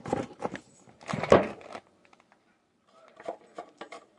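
Kitchen knife mincing garlic on a wooden cutting board: a string of knocks and taps, loudest in the first two seconds, with one heavy knock about one and a half seconds in, then fainter quick taps near the end.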